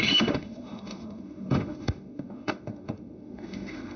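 Handling noise from a handheld phone as it is carried and moved: a short burst of rustling at the start, then a knock and a sharp click about two seconds in, and a few faint taps.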